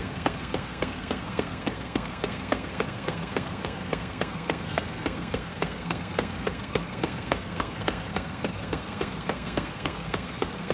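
Bakery conveyor oven machinery running: a steady low hum with an even, rapid clicking, about three clicks a second.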